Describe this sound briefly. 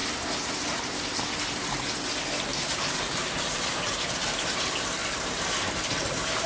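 Tap water running steadily in a stainless steel kitchen sink, splashing over strawberries being rinsed in a colander.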